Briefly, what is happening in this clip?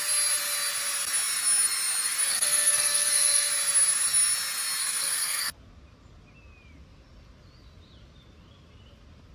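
Small handheld electric power tool running with a steady high whine and a grinding hiss.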